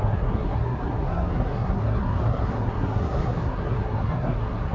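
Steady low rumble of a Skoda car driving on a wet road, heard from inside the cabin: engine and road drone with tyre hiss.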